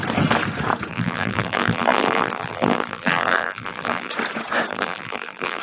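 Mountain bike descending a dirt singletrack: tyres rolling over rough ground with the bike rattling and knocking over bumps, and a louder rush of noise about two seconds in.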